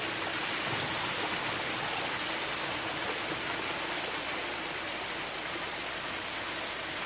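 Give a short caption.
A shower running.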